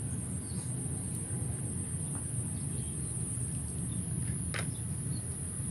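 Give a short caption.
Steady high-pitched insect trilling over a low, even outdoor rumble.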